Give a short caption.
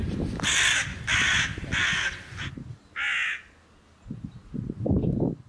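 A bird calling.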